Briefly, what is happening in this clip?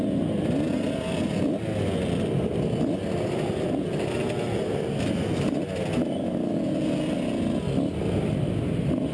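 Motocross bike engines running at low revs as the bikes roll slowly in a queue, the nearest one loudest, the revs wavering up and down a little.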